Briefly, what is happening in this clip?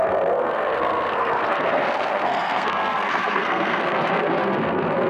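Loud jet noise from a Eurofighter Typhoon's twin turbofan engines as it flies a display pass.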